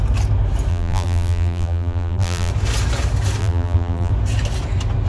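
Paper food bags and wrappers rustling and crinkling in a couple of bursts over a steady low hum.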